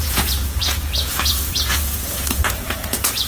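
Small birds chirping in repeated short, high, falling calls, with a few sharp cracks and pops from a burning straw pile; the loudest crack comes about two and a half seconds in.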